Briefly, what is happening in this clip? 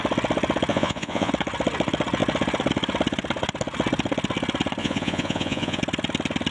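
Engine of a small wooden outrigger fishing boat running steadily, with a fast, even beat.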